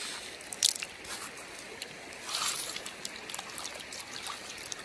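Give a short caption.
Shallow river water running steadily over pebbles.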